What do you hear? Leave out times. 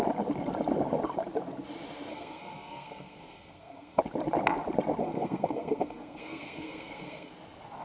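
A scuba diver breathing through an open-circuit regulator, heard underwater.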